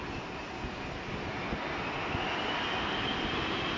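Airbus A380 jet engines on final approach, a steady rumble that grows louder with a high whine coming in about halfway through. Gusty wind buffets the microphone.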